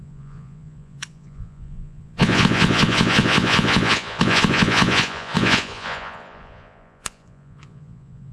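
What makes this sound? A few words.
rifle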